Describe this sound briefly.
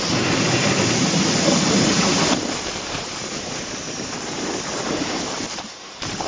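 CNC plasma cutter cutting diamond-plate steel over a water table.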